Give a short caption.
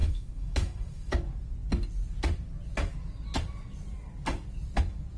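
Soil being tamped down around a newly set post.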